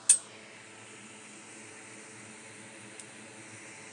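A single sharp click a moment in, over a steady fan-like hum; a much fainter tick follows about three seconds later.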